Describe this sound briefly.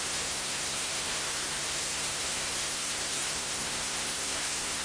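Steady, loud white-noise hiss like static, even and unchanging, with no engine tone or other sound standing out from it.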